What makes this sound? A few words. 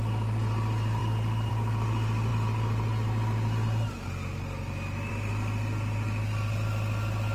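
backhoe engine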